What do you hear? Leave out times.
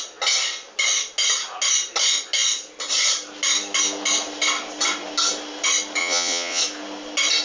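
Hoover front-loading washing machine in the main wash, its drum tumbling a sudsy coloureds load: a rapid, irregular run of clinks and clicks as the load knocks against the drum.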